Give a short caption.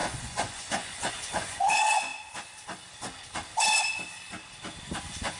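Steam locomotive working a passenger train.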